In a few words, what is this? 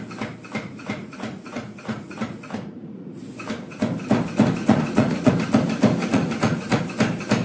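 power hammer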